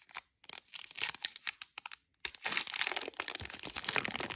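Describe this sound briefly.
A Prizm football trading-card pack being torn open by hand, its wrapper crinkling. A few small crackles come first.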